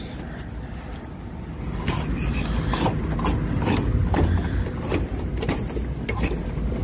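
Thermostat wire being fed through a rooftop heat pump's sheet-metal cabinet: irregular clicks, knocks and scrapes of wire and hands against metal, starting about two seconds in, over a low steady rumble.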